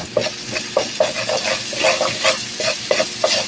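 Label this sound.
frying food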